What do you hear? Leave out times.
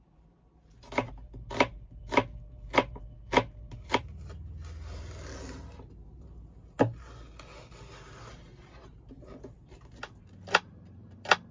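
Kitchen knife chopping kale and celery on a plastic cutting board.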